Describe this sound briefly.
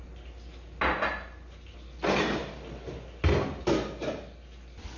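Kitchen crockery and pans clattering: a ceramic mug and pots being knocked and set down on the counter and stove, about five separate clinks and clanks over a low steady hum.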